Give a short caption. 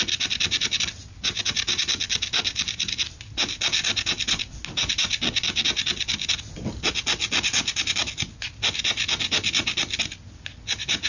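A pen tip scraping the latex coating off a paper scratch-off lottery ticket in quick back-and-forth strokes.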